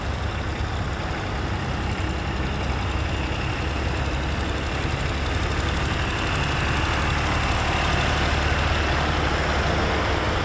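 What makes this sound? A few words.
tractor engine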